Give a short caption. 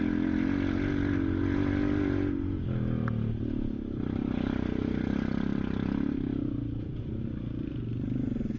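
Quad bike (ATV) engine running while riding a dirt trail.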